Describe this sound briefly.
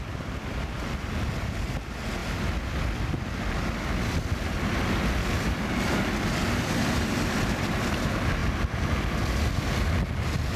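Steady road and wind noise of a car driving on a motorway, heard from inside the car.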